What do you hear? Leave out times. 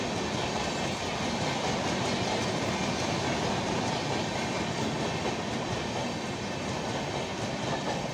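Passenger coaches of an Indian Railways Rajdhani Express passing close by at speed: a steady, loud noise of wheels running on the rails as the rake streams past.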